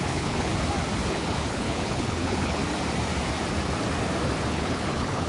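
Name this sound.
stream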